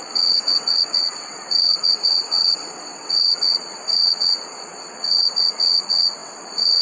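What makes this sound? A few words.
cricket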